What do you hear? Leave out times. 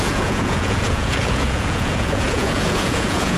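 Motorcycle under way with a steady engine hum and wind rush.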